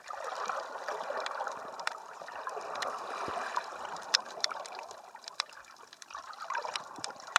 Valle del San Lorenzo, Italien - San Lorenzo al Mare - At the head of the groyne, under water recording with contact mic
Contact mic attached to a bottle, about 1m submerged, throwing pebbles into the water. Mono recording.
[Hi-MD-recorder Sony MZ-NH900, contact mic by Simon Bauer]